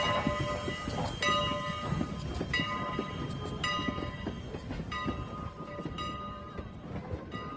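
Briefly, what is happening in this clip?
Passenger coaches of a steam-hauled train rolling slowly past, wheels clicking and knocking over the rail joints.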